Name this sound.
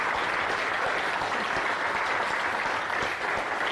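applause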